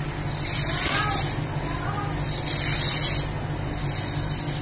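Coarse barley semolina poured from a bowl into a pot of simmering soup: a soft hissing patter of grains hitting the liquid, coming in bursts, with a light click about a second in, over a low steady hum.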